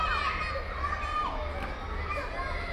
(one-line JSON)
{"title": "Brussels, Rue Sterckx, Schoolyard", "date": "2011-10-14 10:51:00", "description": "Children playing in the schoolyard.", "latitude": "50.83", "longitude": "4.34", "altitude": "61", "timezone": "Europe/Brussels"}